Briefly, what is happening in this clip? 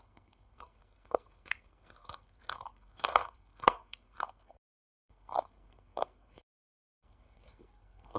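Close-up biting and chewing of soaked gray clay chunks: a quick, irregular run of crisp crunches with wet chewing between them.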